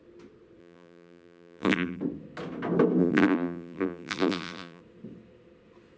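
A cue stick strikes the cue ball with a sharp click, followed by pool balls clacking and rolling as the object ball is knocked into a pocket. A few lighter clicks follow as balls are handled and set back on the cloth.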